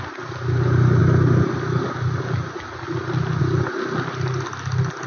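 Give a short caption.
Motorcycle engine running while riding, heard from on board with wind rushing over the microphone.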